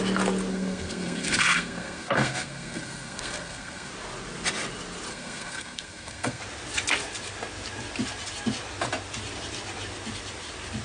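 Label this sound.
whetstone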